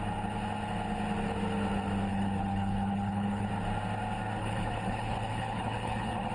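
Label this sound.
motorcycle engine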